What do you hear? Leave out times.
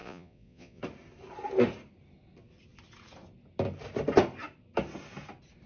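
Sheets of patterned paper and craft supplies being handled on a table.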